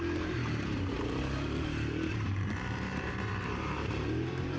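Dirt bike engine running, its pitch rising and falling as the throttle is opened and closed.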